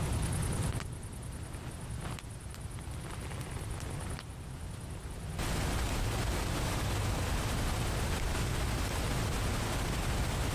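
A steady hiss drops away about half a second in and comes back around the middle. In the quieter stretch a handful of sharp, isolated crackles and pops come from the small wood fire in a bushbox stove.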